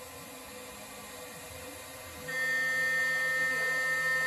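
Small CNC mill's spindle running at about 15,000 RPM while the end mill does adaptive clearing in aluminium stock: a steady high-pitched machining whine. It is softer for the first couple of seconds, then louder from about halfway as the cutter engages harder.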